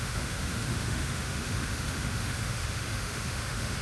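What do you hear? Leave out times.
Steady rain falling.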